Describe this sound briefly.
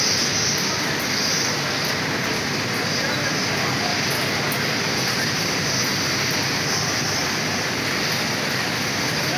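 Steady machine din of a garment pressing floor.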